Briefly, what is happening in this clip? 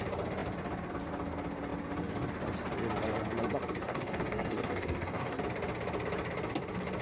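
Turbocharged diesel engine of a Mercedes-Benz MB800 truck idling steadily, heard up close from under the truck.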